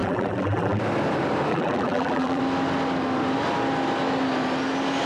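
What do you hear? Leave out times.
Diesel super stock pulling tractors at full throttle under load. The first engine's pitch holds high.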